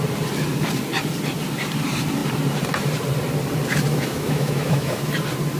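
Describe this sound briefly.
West Highland White Terrier searching about, with faint breathing and sniffing and scattered soft ticks.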